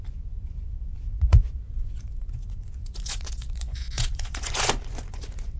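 Glossy Topps Chrome baseball cards being flipped and slid against one another in the hands, with a short knock about one and a half seconds in and a louder run of rustling and sliding from about three to five seconds in, over a steady low hum.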